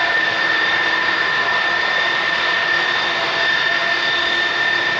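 Airbus A330's twin jet engines at low taxi power: a steady whine over an even rush, with a clear high tone held.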